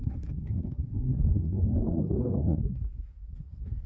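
Small hooves of miniature donkeys thudding on packed dirt as they run and play, over a steady low rumble.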